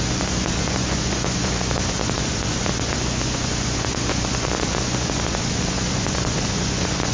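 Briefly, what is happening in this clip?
Steady tape hiss with a low electrical hum and irregular faint clicks and crackles: the noise floor of a videotape transfer of silent surveillance footage.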